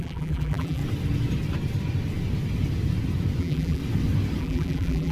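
Steady low engine rumble of farm machinery heard from inside a tractor cab: the tractor pulling the grain cart, with a John Deere 9600 combine running alongside to unload into the cart.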